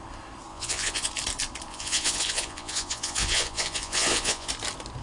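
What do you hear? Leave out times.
Foil wrappers of Topps Formula 1 trading-card packs being torn open and crinkled by hand, in scattered sharp crackles and rustles.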